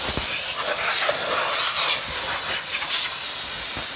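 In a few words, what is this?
air gun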